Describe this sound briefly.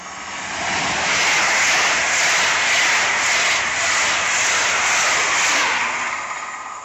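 LNER Azuma (Class 801) electric express train passing through the station at speed.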